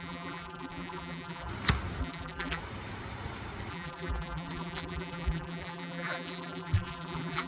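A few short, sharp clicks and knocks, the loudest a low knock near the end, over a steady low background rumble.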